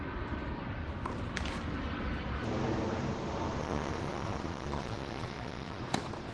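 Wind buffeting the microphone, a loud low rumble that sets in suddenly just before and holds steady, with a few sharp tennis-ball hits on racket strings, one near the start and two near the end.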